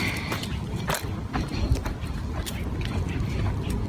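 Footsteps and light rustling over dirt and dry leaves, with scattered soft clicks, as a dog is walked on a leash.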